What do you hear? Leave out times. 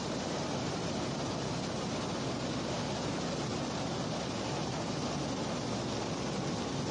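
Cobblestones and gravel pouring and sliding down out of a barge hold as it is unloaded, a steady rushing noise with a couple of brief knocks late on.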